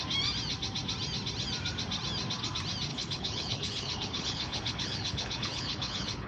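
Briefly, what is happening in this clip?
Bird-lure recording played from a speaker.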